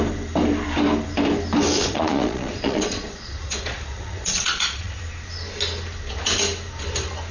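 Wooden spatula stirring thick chickpea curry in a metal pan, short scraping strokes about twice a second for the first two seconds or so, then it stops. A few sharp clicks follow in the second half.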